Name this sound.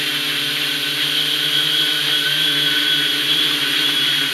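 drone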